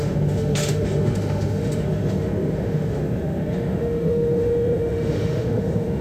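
Inside an ICE 4 high-speed train under way: a steady low running rumble with a faint whine from the electric traction motors. From about the middle, one whine tone holds steady.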